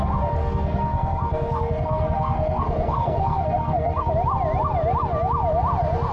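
Ambulance siren in a fast rising-and-falling yelp, about three sweeps a second, over the rumble of vehicle engines and road noise.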